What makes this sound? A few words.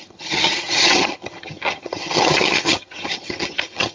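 newspaper rustling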